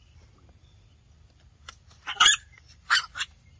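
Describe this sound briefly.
Macaque calls: a handful of short squealing cries.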